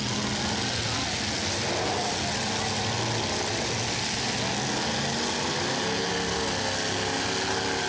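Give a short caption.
Several demolition derby cars' engines running and revving hard at once, a loud dense mix of exhaust noise.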